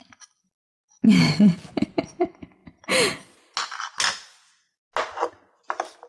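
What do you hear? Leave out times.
Small plastic toy pieces clicking and tapping as they are handled and set down.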